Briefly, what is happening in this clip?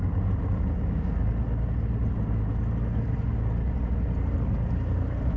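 Small motorboat under way, its engine running at a steady low drone over the rush of water and wind.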